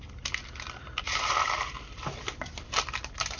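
Loose crystal rhinestones poured from a small plastic tray into a thin plastic zip bag: many small clicks as the stones tumble against each other and the plastic, and the bag crinkling. There is a denser rush of rattling about a second in.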